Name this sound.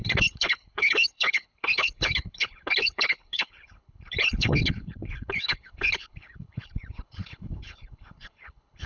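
falcon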